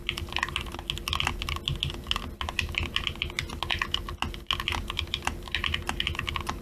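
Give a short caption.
Continuous typing on a custom 60% mechanical keyboard in a wooden case, fitted with lubed Gateron Yellow linear switches and PBT Cherry-profile keycaps: a dense stream of rapid keystrokes.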